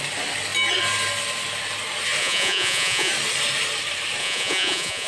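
A spatula scrapes and stirs aubergine and ground masala frying in a kadhai, over a steady faint sizzle. There are about four scrapes, the first three roughly two seconds apart and the last close after the third.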